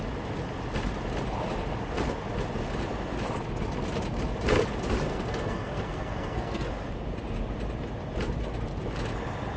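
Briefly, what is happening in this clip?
Steady engine and road noise inside a truck's cab while driving at town speed.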